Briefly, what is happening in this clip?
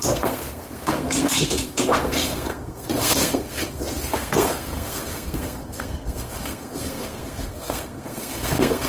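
Heavy multi-layer chainsaw chaps and their nylon leg straps being handled and fastened: fabric rustling with scattered sharp clicks and knocks of strap hardware.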